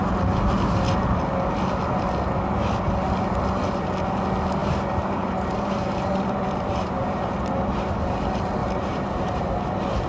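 Groove e-Ride electric bike in motion: steady wind on the microphone and tyre noise on pavement, with a steady hum from the bike's motor.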